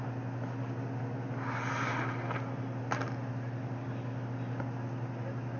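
Steady low hum of laundromat machines running. About two seconds in there is a brief rustle, and just after three seconds a single sharp click.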